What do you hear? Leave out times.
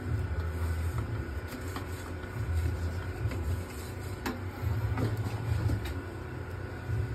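A steady low rumble of running equipment with a faint constant whine, broken by a few light metallic clicks from a pizza peel working in the oven mouth.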